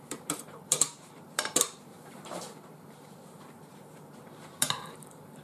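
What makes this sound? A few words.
cutlery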